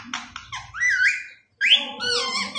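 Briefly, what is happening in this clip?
Indian ringneck parakeet chattering and mimicking speech, with rising-and-falling whistled notes.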